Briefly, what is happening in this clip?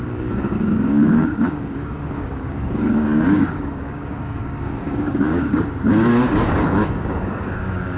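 Yamaha YZ250 single-cylinder two-stroke dirt bike engine, fitted with a 13 oz flywheel weight, revving up and falling back again and again under changing throttle.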